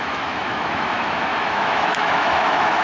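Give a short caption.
Boeing 787-8 Dreamliner's jet engines on landing approach.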